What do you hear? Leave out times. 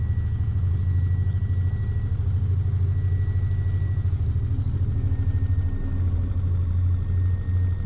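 Small kicker outboard motor running with a steady low rumble.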